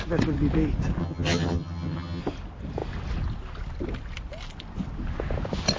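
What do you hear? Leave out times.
Wind buffeting the microphone over open sea, with knocks, rustles and clatter of handling on a plastic fishing kayak as a hooked mackerel is landed and unhooked.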